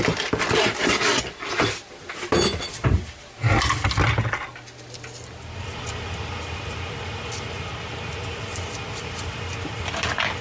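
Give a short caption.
Clicks, knocks and rustling of parts and tools being handled on a workbench.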